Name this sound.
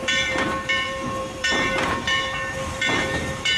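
steam whistle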